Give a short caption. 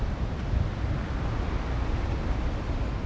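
Steady rush of wind on the microphone mixed with road traffic and breaking surf, with a car going by on the road.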